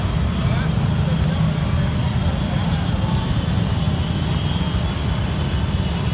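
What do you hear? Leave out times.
A procession of many motorcycles and scooters riding past, their engines giving a steady low rumble, with horns tooting now and then.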